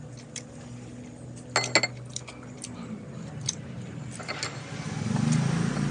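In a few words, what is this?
running water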